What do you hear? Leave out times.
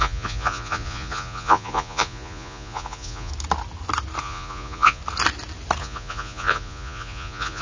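Flexible silicone mould being flexed and peeled off a cured epoxy resin coaster: faint crackling with scattered sharp clicks as the resin releases from the silicone, a few of them louder.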